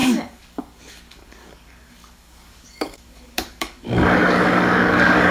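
Countertop blender switching on after a few sharp clicks about three and a half seconds in, then running steadily with a constant motor hum as it mixes egg-based pancake batter.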